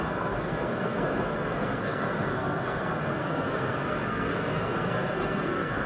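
Steady din of an indoor model-truck hall, with the engine sound of a radio-controlled model truck running under it as a turquoise tractor-trailer manoeuvres. The level stays the same throughout.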